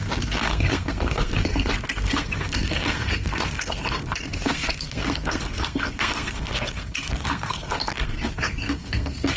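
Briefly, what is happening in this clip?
Close-miked chewing of a full mouthful of food, a dense run of small irregular crackles and clicks, with a few sharper ticks now and then.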